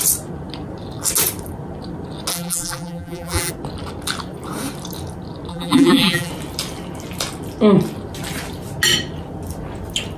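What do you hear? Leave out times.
Close-up eating sounds: slurping and chewing spaghetti with a couple of short hums from the eater.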